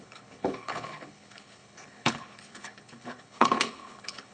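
3D-printed plastic suspension parts and a metal-bodied shock absorber clicking and knocking together as they are handled and fitted: three sharper knocks about a second and a half apart, the loudest near the end, with faint small ticks between.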